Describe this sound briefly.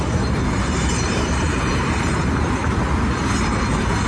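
City street traffic noise: a steady wash of passing cars and engines over a low rumble.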